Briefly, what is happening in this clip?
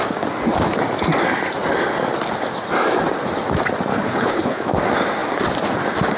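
Footsteps of a hiker walking along a dirt and leaf-litter forest track.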